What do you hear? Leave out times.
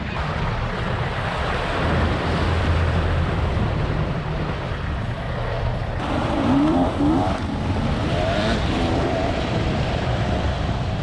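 Four-wheel-drive pickup driving a rough, muddy gravel track: engine running under load with tyre and wind noise.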